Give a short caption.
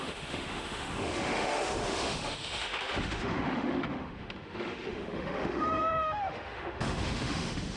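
Snowboard sliding and scraping over hard-packed snow with wind buffeting the microphone, changing abruptly several times as clips cut.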